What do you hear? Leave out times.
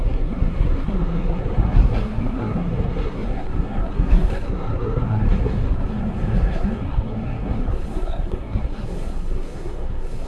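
Akechi 100 diesel railcar, with a Niigata DMF13HZ engine and TACN-22-1601 transmission, heard from inside while accelerating on the line.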